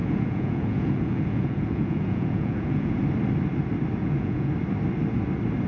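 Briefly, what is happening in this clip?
Steady cabin noise inside a Boeing 737-800 on approach, heard from a seat beside the wing: its CFM56-7B turbofan engine and the rushing airflow make an even, deep drone with faint steady tones over it.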